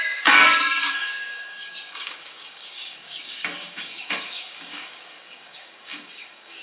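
Stainless-steel pedal bin's lid snapping shut with a loud metallic clang about half a second in, ringing and fading over about a second and a half. A few light knocks follow as the steel bin is handled.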